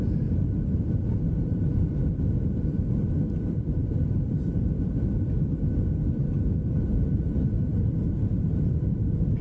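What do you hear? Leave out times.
Jet airliner cabin noise on final approach: a steady drone of engines and airflow, with faint steady tones riding over it.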